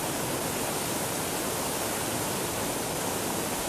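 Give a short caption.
Steady rushing of water, an even, unbroken hiss.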